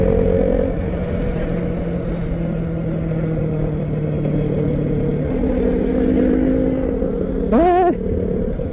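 A vehicle engine running steadily at road speed under road and wind noise, its note shifting a little higher about two-thirds of the way through. A brief voice cuts in near the end.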